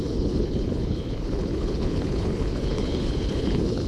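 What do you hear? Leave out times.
Wind rushing over a GoPro camera's microphone during parachute canopy flight: a loud, steady low rumble, easing briefly a few times.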